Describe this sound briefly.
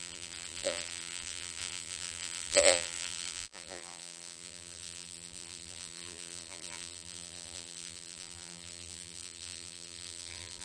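Dosa batter sizzling on a hot tawa, a steady frying hiss with an occasional sharp knock.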